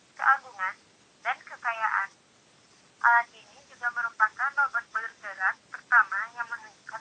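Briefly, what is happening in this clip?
Speech only: a voice talking in short phrases with brief pauses, sounding thin with no low end.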